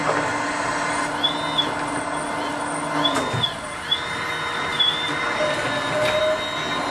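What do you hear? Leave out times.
Hydraulic pump of a scale RC excavator running steadily with a constant hum, the hiss of oil flow swelling as the boom and grapple move. A few sharp clacks come from the grapple and stones.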